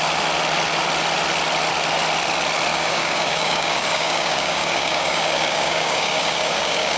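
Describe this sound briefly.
Heavy diesel farm machinery running steadily: a constant engine hum under a loud, even hiss of machine noise.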